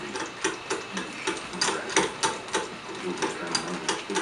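Six-week-old shichon puppies wrestling in their pen: light, irregular clicking, three or four clicks a second, over faint scuffling.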